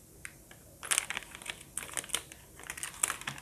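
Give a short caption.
Foil-lined plastic candy pouches crinkling as they are handled.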